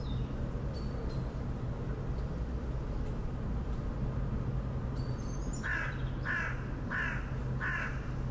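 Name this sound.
crow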